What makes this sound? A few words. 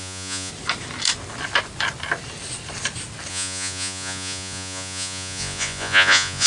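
jewellery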